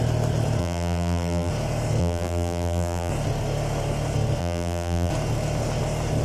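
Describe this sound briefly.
ATV (quad bike) engine running steadily under way on a dirt track, heard close up from the rider's seat, with a strong low hum that holds throughout.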